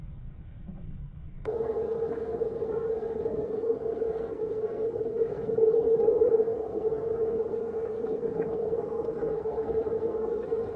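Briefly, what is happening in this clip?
Underwater recording in a fast-flowing river.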